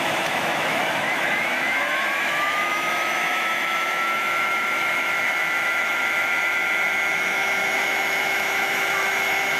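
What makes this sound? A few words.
CNC spindle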